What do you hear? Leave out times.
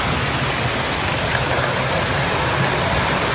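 Several O-gauge model trains running together on three-rail metal track: a steady rolling rumble of wheels and motors.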